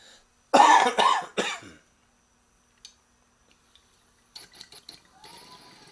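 A man coughs in a short burst of three or so coughs. About five seconds in, a faint steady bubbling hiss begins as he draws through the water-filled glass dual recycler dab rig.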